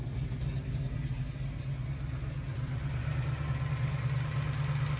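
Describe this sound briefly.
Boss 302 small-block V8 idling steadily with a deep, even exhaust note.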